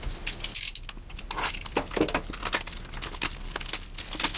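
Plastic shrink-wrap torn open and crinkled by hand: a quick run of irregular crackles and rustles.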